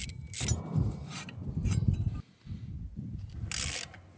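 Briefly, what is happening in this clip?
Hand tools on a motorcycle's rear brake caliper during a brake-pad change.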